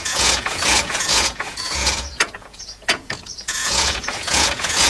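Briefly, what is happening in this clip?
A veteran car's engine being hand-cranked on half compression with its starting handle: the crank and engine clatter and thud as it turns over in bouts.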